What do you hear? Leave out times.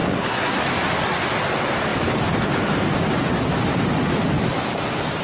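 Waterfall water rushing as a steady noise.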